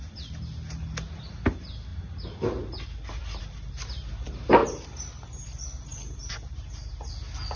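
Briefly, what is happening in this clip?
Knives peeling and cutting a root tuber: scattered scrapes and short clicks.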